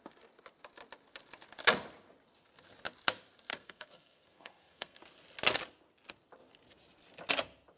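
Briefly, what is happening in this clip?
Plastic door vapor barrier being peeled off the steel inner door panel: crinkling of the sheet and sticky tearing as it pulls free of its adhesive, on and off.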